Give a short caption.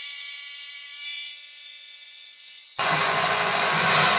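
Mini milling machine face-milling aluminium with a 50 mm face mill, its spindle on new tapered roller bearings.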